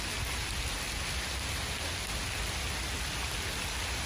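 Steady rain falling on wet paving and leaves, an even hiss with a low rumble underneath.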